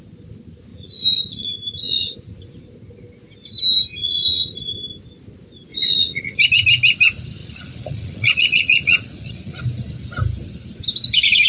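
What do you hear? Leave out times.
Small birds calling faintly.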